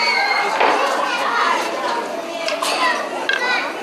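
Young children's high voices chattering and calling out, with a few sharp clicks along the way.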